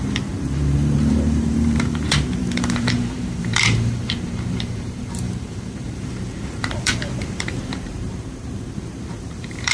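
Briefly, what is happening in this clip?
Hand-built Lego candy dispenser being cycled by hand.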